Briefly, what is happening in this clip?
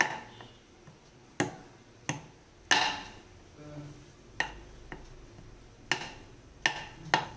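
Kitchen knife chopping a bar of dark chocolate on a wooden chopping board.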